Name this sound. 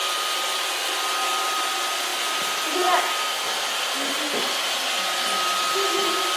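robot vacuum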